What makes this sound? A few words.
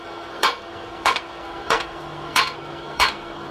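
hammer on anvil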